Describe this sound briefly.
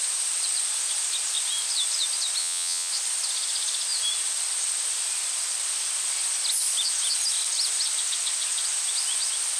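Forest ambience: small songbirds chirping and twittering in quick high trills, scattered throughout, over a steady high-pitched drone and a soft hiss.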